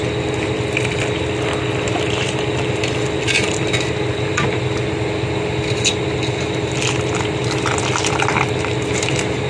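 Warm milk poured in a thin stream into a steel pan of semolina halwa: a faint trickling and squishing, with a few light metal taps scattered through the second half.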